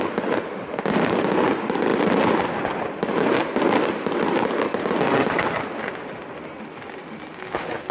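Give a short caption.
Aerial fireworks shells bursting into crackling stars.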